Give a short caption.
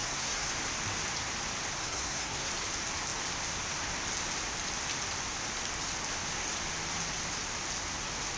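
Heavy rain falling steadily, a dense even hiss of drops with faint scattered ticks.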